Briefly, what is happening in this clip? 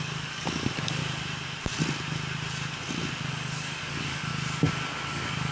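Domestic cat purring steadily and faintly while being stroked.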